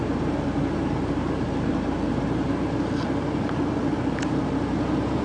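Steady low mechanical hum, like an engine running, with two brief high-pitched squeaks about three and four seconds in.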